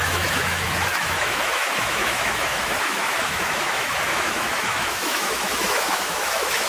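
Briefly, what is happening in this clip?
Shallow, fast-flowing river water rushing steadily.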